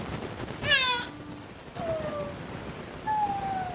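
Infant crying: a short, loud cry about a second in, a brief falling wail at about two seconds, and a longer wail that slides down in pitch near the end.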